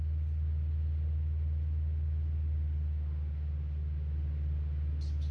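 Steady low hum and rumble inside a Metrovalencia Line 10 tram.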